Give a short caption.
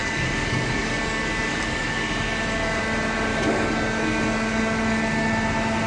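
Hydraulic cardboard baler running: a steady drone of its electric motor and hydraulic pump, with a constant hum and several steady whining tones.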